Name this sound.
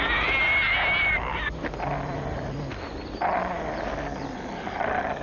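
wolf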